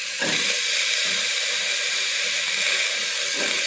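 Hot oil sizzling in a pressure cooker as diced eggplant fries with moong dal. It is a steady hiss that gets louder about half a second in, with a few soft low knocks.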